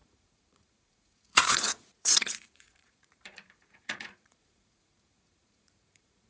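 Four short scraping, snipping handling noises, the loudest about one and a half seconds in, as a slime-filled rubber balloon is cut open with scissors and squeezed over a glass bowl.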